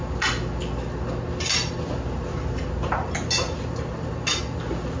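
Cutlery clinking and tapping against plates and a plastic serving container while people eat: about six separate sharp clicks, the loudest at the very start, over a low steady hum.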